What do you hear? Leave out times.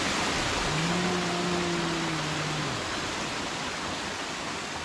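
Steady rushing water of a small waterfall.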